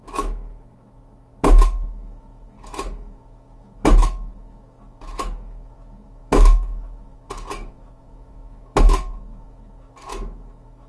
Sound effects > Objects / House appliances
OBJCont-Blue Snowball Microphone, CU Lunchbox, Metal, Pick Up, Set Down Nicholas Judy TDC
A metal lunchbox picking up and setting down.
Blue-Snowball, lunchbox